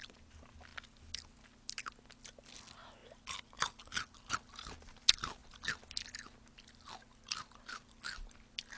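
Close-miked biting and chewing of crispy fried chicken coated in spicy mala sauce: a quick, irregular run of crisp crunches and crackles.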